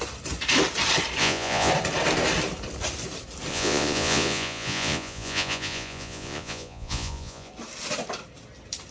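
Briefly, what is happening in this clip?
Containers being filled with cat food.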